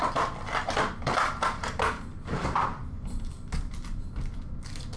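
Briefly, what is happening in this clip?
Trading-card pack wrappers and packaging crinkling and tearing as hands rummage through them, with light clicks of cards being handled.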